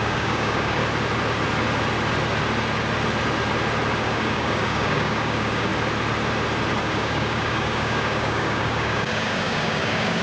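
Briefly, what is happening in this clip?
Steady diesel engine drone of fire engines idling with their pumps connected, under a constant wash of engine and road noise.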